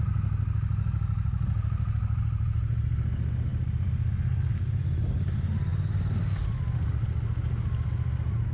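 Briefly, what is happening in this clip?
Triumph motorcycle engine running steadily at an even, low pitch as the bike is ridden slowly, heard from on the bike.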